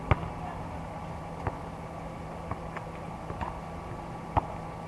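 A basketball bouncing on a hard court: five short, sharp thuds at irregular spacing over a steady background hum.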